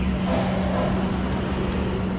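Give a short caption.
Steady low background hum, over which plastic bags of bolts and fittings rustle briefly a few times as swing-chair hardware is sorted.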